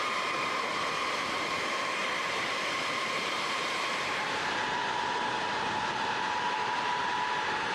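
Boeing B-52H Stratofortress's jet engines running at idle: a steady whine over a loud rushing hiss, with the whine dropping slightly in pitch about four and a half seconds in.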